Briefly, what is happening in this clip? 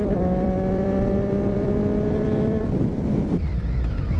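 Motorcycle engine pulling under throttle.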